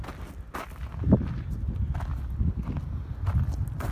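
Footsteps on loose gravel, an irregular series of crunches.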